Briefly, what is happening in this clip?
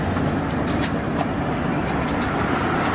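Steady road traffic noise from cars passing close by on the roadway.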